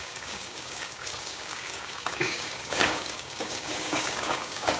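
Sugar syrup bubbling in a frying pan as fried shakkarpare pieces are stirred through it with a wooden spatula to coat them, with a few scrapes and knocks of the spatula in the second half.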